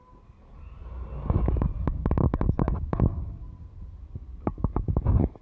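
Two bursts of rapid, sharp snapping clicks over a low rumble. The first starts about one and a half seconds in and lasts nearly two seconds; a shorter one comes near the end.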